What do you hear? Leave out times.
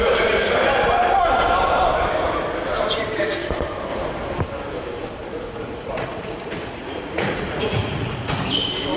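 Ball kicks and bounces on a wooden court, with players' shouts, echoing in a large sports hall.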